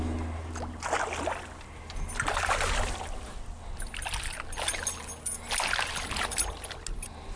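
A hooked smallmouth bass thrashing at the water's surface beside a boat, in several separate bursts of splashing, the last as it is swung out of the water near the end. A low steady hum runs underneath, strongest in the first second.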